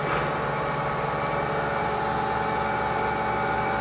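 Gear-driven machine running steadily: an even mechanical hum with several constant tones from its motor and gear train.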